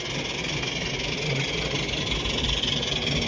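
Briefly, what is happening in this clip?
G-scale model train running along the layout track, a steady rumble of wheels on rails that grows a little louder as the train passes close.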